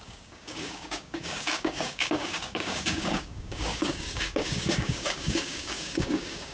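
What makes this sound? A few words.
cat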